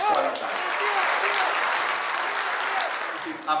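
Crowd applauding: a dense, steady clapping that dies away about three and a half seconds in.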